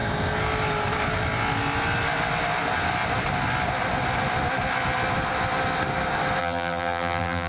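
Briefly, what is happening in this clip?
Alfa Romeo T33 race car's engine running hard at racing speed, heard close up from on board.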